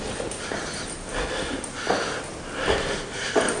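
A man breathing hard and his footsteps on stairs as he climbs a long staircase, winded from the climb.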